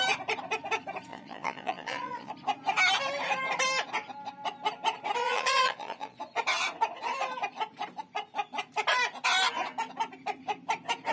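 Domestic chickens, a rooster with hens, clucking continually in short pitched calls, with several louder, higher calls breaking in every few seconds.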